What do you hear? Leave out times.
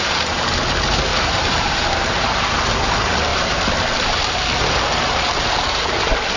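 Wet ready-mix concrete gushing and splattering out of a concrete pump truck's hose into a rebar-caged column footer, a steady rushing sound.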